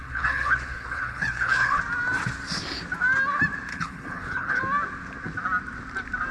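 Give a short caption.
A flock of birds calling continually, many short calls overlapping one another, over a steady low hum.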